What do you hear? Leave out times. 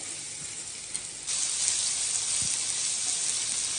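Meat skewers sizzling on a grill.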